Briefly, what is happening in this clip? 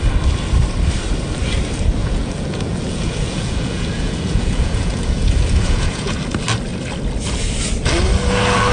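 Wind buffeting the microphone in a steady low rumble, over a radio-controlled electric boat running across shallow water. A few brief knocks come through.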